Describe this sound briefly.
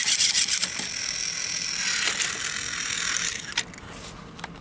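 Battery-powered Plarail Thomas toy train running along a wooden tabletop: its small electric motor and gears whir with a fast ticking.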